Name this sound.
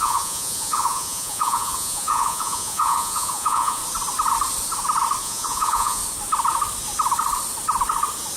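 bird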